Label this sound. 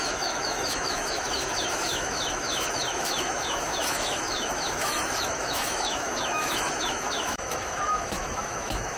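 cutting plants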